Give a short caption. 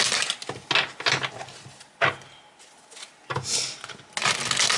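A deck of tarot cards being shuffled by hand.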